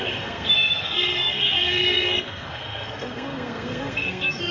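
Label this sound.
car horn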